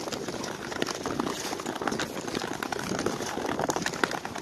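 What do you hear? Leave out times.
Ice skate blades gliding and scraping over natural lake ice, a continuous crackling rasp with a few louder strokes.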